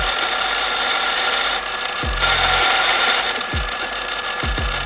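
Drill press running as a twist drill cuts into a thick steel plate, a steady motor and cutting whine that grows louder for about a second midway. Several low thuds that fall in pitch come at uneven intervals.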